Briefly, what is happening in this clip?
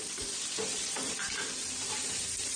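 Sliced aromatics and whole chilies sizzling in oil in a wok as a wooden spatula stirs them.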